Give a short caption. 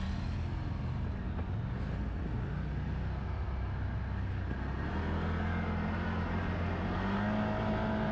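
ATV engine running under way on a dirt trail, its pitch rising and falling with the throttle.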